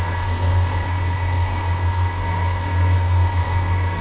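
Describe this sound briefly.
Loud steady electrical mains hum with an even hiss and a few faint steady higher tones, picked up by the recording setup.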